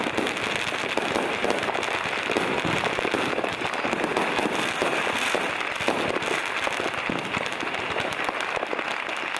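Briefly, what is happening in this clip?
Fireworks finale: many aerial shells and crackling stars bursting at once, a dense, continuous crackling and popping with no let-up.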